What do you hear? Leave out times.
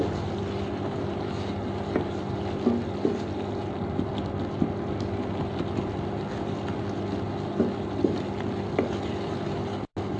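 Steady hum of an induction cooktop running, with occasional light knocks and scrapes as a wooden spatula stirs thick tomato masala in a steel pan.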